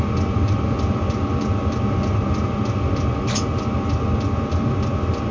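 Portable diesel heaters running in the shack: a steady low hum with a light, even ticking about three times a second. There is one short high squeak about three and a half seconds in.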